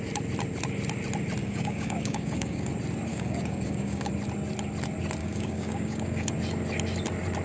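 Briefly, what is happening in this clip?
Outdoor pond-side ambience.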